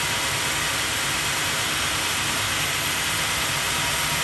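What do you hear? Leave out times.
Sawmill band saw running and cutting lengthwise through a huge Japanese cedar (sugi) log: a loud, steady mechanical rush.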